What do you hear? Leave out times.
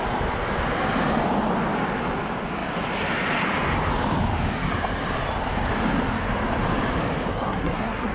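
Steady rush of wind over the microphone mixed with the rolling hum of a fat-tire bike's knobby tyres on a concrete sidewalk as the bike rides along.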